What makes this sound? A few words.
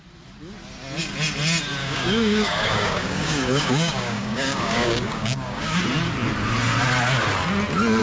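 dirt bike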